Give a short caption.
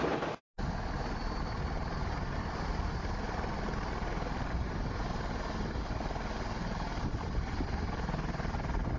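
A light helicopter running on the ground with its rotor turning, giving a steady loud rotor and turbine noise with a faint high whine.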